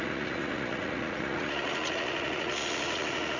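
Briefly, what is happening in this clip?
Steady drone of a running engine, with no distinct impacts.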